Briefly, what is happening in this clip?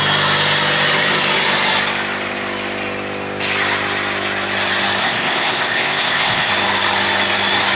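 Workshop machine processing agarwood, its motor humming steadily.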